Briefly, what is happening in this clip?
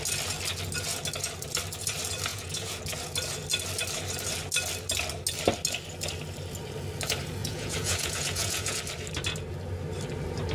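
Asari clams clattering against a stainless steel pot as they are stirred over high heat, with a sizzle from the white wine just added.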